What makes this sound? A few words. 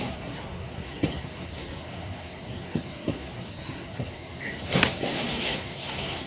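rustling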